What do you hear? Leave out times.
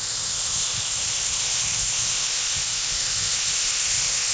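Gravity-feed compressed-air spray gun hissing as it sprays a coat of acrylic primer onto a car door.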